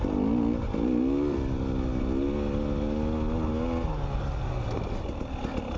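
2020 KTM 300 XC TPI two-stroke dirt bike engine running on the trail, its pitch rising and falling with the throttle, then dropping lower about four seconds in. A run of sharp clicks and knocks near the end.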